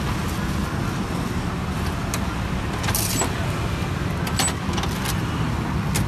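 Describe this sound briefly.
Manual cup sealing machine being worked over a steady low traffic rumble.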